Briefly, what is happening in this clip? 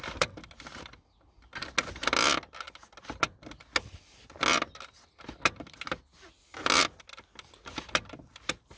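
Irregular clicks, knocks and rustling of hands and tools working at the handbrake cable adjuster and trim inside a car's centre console, while the adjuster is tightened to take up slack in the cables.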